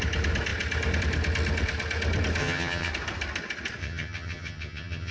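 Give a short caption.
A small wooden boat's long-tail engine running with a rapid, even knock.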